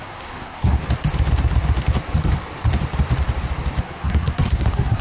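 Computer keyboard typing in several short bursts of keystrokes with pauses between, starting about a second in.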